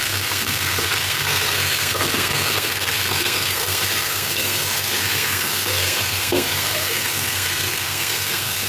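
Chopped bell peppers sizzling in a hot steel wok with a little water in the pan, giving a steady hiss. A metal spatula stirs and scrapes against the wok now and then, with one sharper knock about six and a half seconds in.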